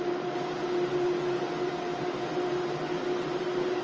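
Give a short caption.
IR6500 infrared BGA rework station running through a heating cycle: a steady fan-like hiss with a constant humming tone.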